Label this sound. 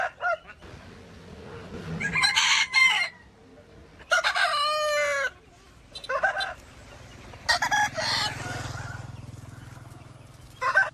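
chicken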